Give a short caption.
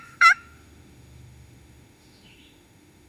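Turkey yelps from a friction turkey call worked with a striker.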